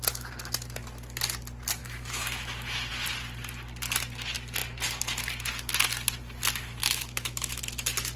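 Clear plastic protective film on a diamond painting canvas crinkling and rustling as hands handle and smooth it flat, with irregular crackles.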